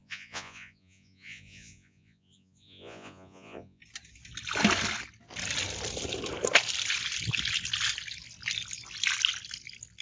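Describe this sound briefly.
Shallow water splashing and sloshing as a person wades and works a fishing net and catch through a flooded field, with scattered trickles and drips.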